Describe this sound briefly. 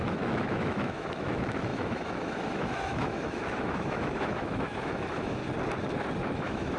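Go-kart engines running under load, heard from onboard a kart racing in a pack of other karts.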